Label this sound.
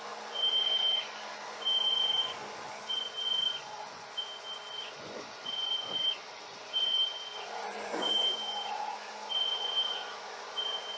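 crane beeper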